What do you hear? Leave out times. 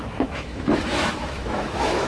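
Footsteps crunching and scuffing on loose gravel and dry fallen leaves in a narrow stone passage: irregular sharp crunches and clicks, with rustling in between.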